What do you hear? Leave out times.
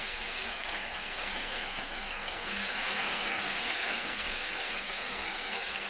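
Chopped vegetable cubes sizzling loudly in hot oil in a kadai, the hiss starting suddenly as they hit the pan.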